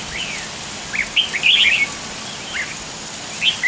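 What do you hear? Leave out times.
Red-whiskered bulbuls calling.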